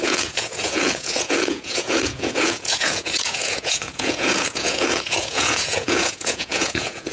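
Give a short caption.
Close-miked chewing of crushed ice: a rapid, continuous crackle of small crunches.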